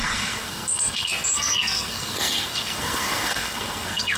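Songbirds chirping faintly: short calls and quick sweeping notes in a few scattered clusters over a quiet background.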